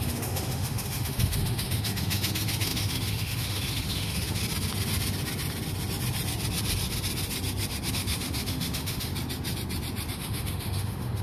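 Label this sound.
footsteps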